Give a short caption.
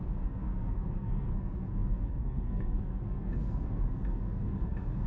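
Steady low road and tyre rumble inside the cabin of a Tesla electric car driving along city streets.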